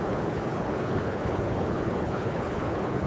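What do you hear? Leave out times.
Mountain stream water pouring in two small cascades between boulders into a pool, a steady, unbroken rush of water.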